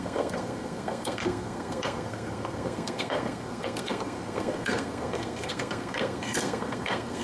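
Irregular sharp mechanical clicks and ticks as the spring motor of a Magnemite 610 portable tape recorder is wound by hand.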